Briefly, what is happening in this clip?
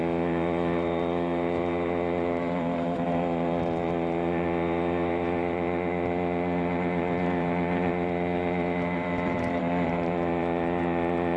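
Kawasaki Bajaj KB 100's 100 cc two-stroke single-cylinder engine running under way as the bike is ridden.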